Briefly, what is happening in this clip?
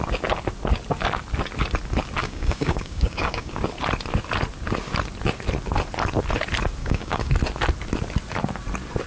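Close-miked eating: bites and chewing of pan-fried dumplings coated in a sticky sweet-spicy glaze.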